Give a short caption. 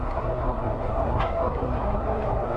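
Seibu 101-series resistance-control electric train running, heard from inside motor car MoHa 247. Under a steady rumble, a whine slowly falls in pitch as the train loses speed, with scattered clacks of wheels over rail joints.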